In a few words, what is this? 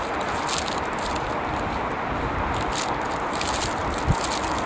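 footsteps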